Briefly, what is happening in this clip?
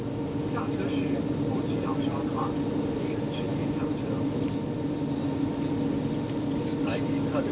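Coach bus cabin noise while driving at speed: a steady engine drone and tyre and road noise heard from inside the bus, with small rattles and ticks.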